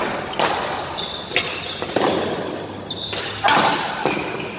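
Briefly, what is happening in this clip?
Badminton rally.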